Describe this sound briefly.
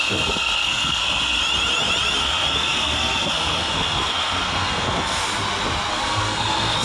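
West Midlands Railway Class 350 Desiro electric multiple unit pulling away: its traction equipment whines in several tones that rise steadily in pitch as it gathers speed.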